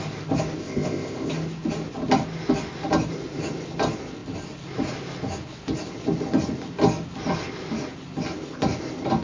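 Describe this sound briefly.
Steel hand tap being unscrewed from a freshly cut thread in steel with a sliding T-bar tap wrench: faint, irregular metal-on-metal scraping and light clicks as the wrench is turned stroke by stroke.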